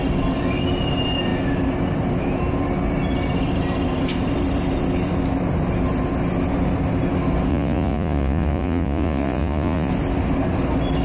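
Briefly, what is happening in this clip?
JNR 115 series electric train standing at the platform, its onboard auxiliary equipment running with a steady hum. Faint short high chirps are heard over it.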